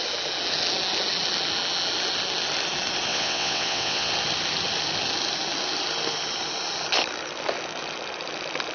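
Zoom motor of a Sony Cyber-shot DSC-HX7V compact camera whirring steadily as the lens zooms out, picked up through the camera's own microphone. It starts with a click and stops with a couple of sharp clicks about six and a half seconds in.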